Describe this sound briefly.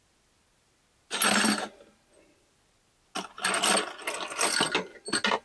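Loose metal bolts and nuts rattling and clicking in plastic jars as a hand rummages through them, in several short bursts.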